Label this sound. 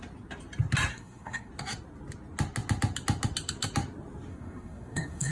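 hand blender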